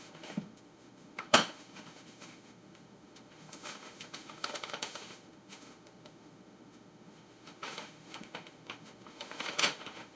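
A shipping package being opened and handled: scattered clicks and knocks, with paper rustling. A sharp click about one and a half seconds in and another near the end are the loudest sounds.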